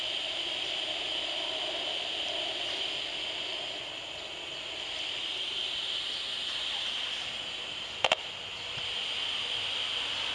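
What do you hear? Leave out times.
Steady static hiss with a constant high tone from the HF 35C RF analyser's audio output, which turns the radio-frequency signals it picks up from the smart meter into sound.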